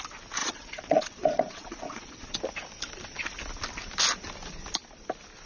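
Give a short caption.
Close-up eating sounds: chewing and lip-smacking on braised pork leg and rice, with irregular sharp wet clicks and smacks.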